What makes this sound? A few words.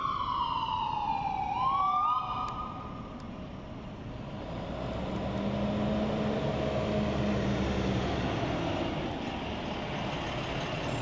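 siren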